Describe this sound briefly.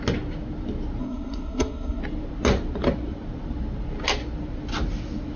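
Plastic Lego bricks clicking as they are pressed and fitted together by hand: scattered light clicks.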